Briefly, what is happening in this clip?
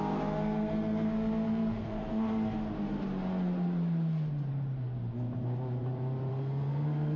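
A Touring-class race car's engine running hard at high revs. Its note stays fairly level with small steps.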